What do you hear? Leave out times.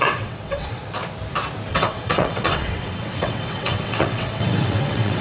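Chef's knife chopping shallots on a wooden cutting board, a string of sharp knocks on the wood.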